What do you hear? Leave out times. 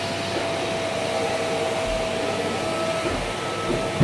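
Vacuum cleaner running steadily on carpet: a constant rushing hiss under a steady motor whine.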